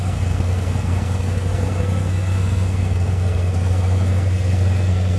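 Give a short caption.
Supercharged engine of a Toyota Land Cruiser idling steadily with a deep, even hum.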